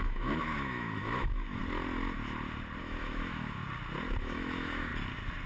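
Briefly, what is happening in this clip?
Motocross dirt bike engine heard from a camera mounted on the bike, revving up and down over and over as it is ridden hard around the track. A few sharp knocks come through as the bike rides over the rough ground.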